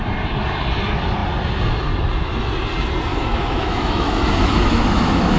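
Airbus A321neo jet airliner on final approach with landing gear down, its twin turbofan engines producing a steady jet rumble. The rumble grows gradually louder as the plane passes close overhead.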